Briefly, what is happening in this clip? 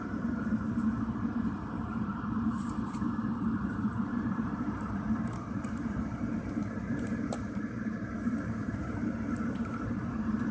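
Steady low background hum.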